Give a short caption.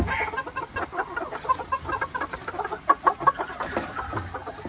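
Ko Shamo chickens clucking steadily.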